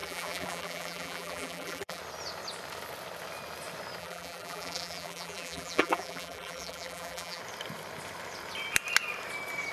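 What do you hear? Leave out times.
Birds chirping, many short high chirps over a steady background hiss. A handful of sharp pops cut through at intervals.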